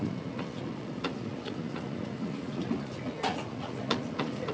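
Inside a slowly moving passenger train: light, irregular clicks and ticks over a steady low hum.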